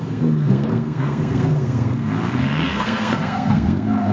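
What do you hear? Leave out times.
Drift cars sliding: engines revving hard up and down with tyres squealing.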